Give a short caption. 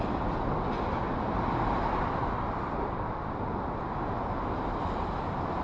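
Busy highway traffic.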